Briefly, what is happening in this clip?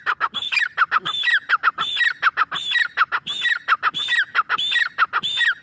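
Grey francolin (teetar) calling.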